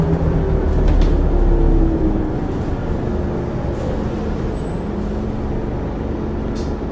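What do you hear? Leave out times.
Scania N230UD double-decker bus's diesel engine heard from inside the passenger saloon while under way.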